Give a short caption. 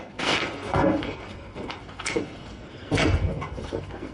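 Fabric and tissue paper rustling in short bursts, broken by a few sharp clicks and knocks, as a black crepe blazer is handled and pulled on.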